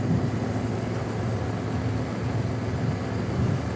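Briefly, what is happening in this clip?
2017 Honda Africa Twin's parallel-twin engine running steadily while riding, its level swelling a little now and then.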